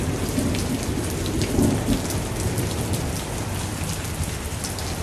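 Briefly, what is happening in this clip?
Thunderstorm: rain falling steadily throughout, with fine close drop ticks, under rolling thunder.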